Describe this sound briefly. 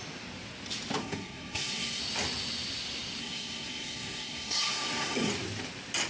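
Semi-automatic toilet paper packing and sealing machine at work: a short two-note beep.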